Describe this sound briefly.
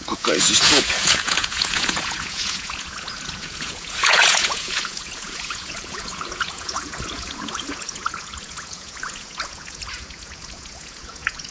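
Rubber chest-wader boots splashing and sloshing in shallow water as a person wades in from the bank, sinking into the soft, boggy mud near the shore.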